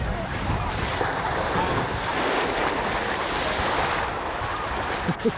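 Water rushing and splashing down a water slide's run-out lane: a steady hiss that swells for about three seconds and then eases, with wind rumbling on the microphone.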